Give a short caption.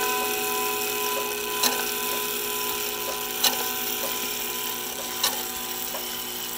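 Howard Miller clock's chime rods ringing out after a chime, a cluster of steady tones fading away, the higher ones dying first. Under them the movement ticks evenly.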